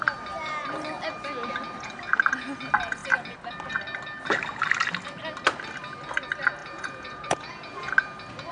Møhlenpris, Bergen, Norwegen - Bergen, science center Vilvite, food roboter
Inside the Bergen science center Vilvite. The sound of a food roboter, that can be feed with artificial food signs and reads out the calories or tells when he is fully feeded or overfeeded... In the background voices of the international visitors.
international sound scapes - topographic field recordings and social ambiences